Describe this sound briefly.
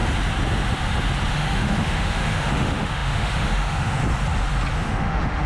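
Wind rushing over a bike-mounted action camera's microphone at about 21 mph, with tyre noise on asphalt, a steady rush with a heavy low rumble.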